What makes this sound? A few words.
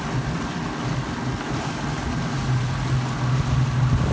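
motorboat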